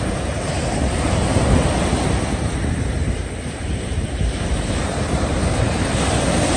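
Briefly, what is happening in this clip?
Small waves breaking and washing up a sandy beach, the surf swelling and easing, with wind buffeting the microphone.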